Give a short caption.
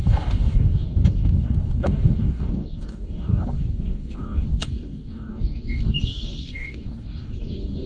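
Outdoor ambience aboard a small fishing boat: a steady low wind rumble on the microphone with water against the hull, broken by scattered light clicks and knocks.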